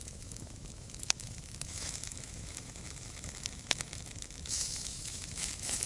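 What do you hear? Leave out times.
Campfire crackling with two sharp pops, and fat from pork salo held over the embers dripping and hissing on the coals.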